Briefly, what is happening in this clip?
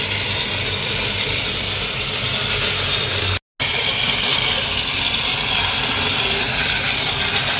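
Small motor and plastic gears of a battery-powered pink toy train locomotive running round a plastic track: a steady whirring rattle.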